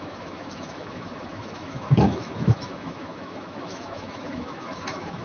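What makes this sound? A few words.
thump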